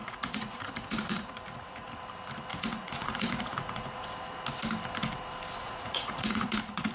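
Typing on a ZAGGKeys Folio Bluetooth keyboard for the iPad Air: quick runs of key clicks in short bursts, with brief pauses between words.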